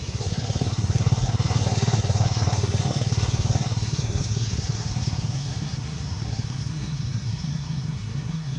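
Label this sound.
vehicle engine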